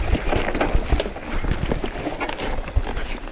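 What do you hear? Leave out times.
Mountain bike riding down a dirt trail. Tyres rumble over the ground, with irregular clicks and rattles from the chain and frame over bumps, and wind rushing on the microphone. The noise starts suddenly a moment in.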